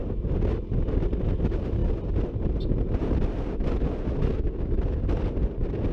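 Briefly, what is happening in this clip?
Wind rushing and buffeting over the microphone of a Honda ADV 150 scooter riding at road speed, a steady low rush that doesn't let up.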